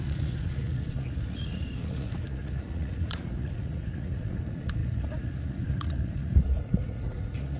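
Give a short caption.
Knocks and thumps from someone moving about in an aluminium fishing boat.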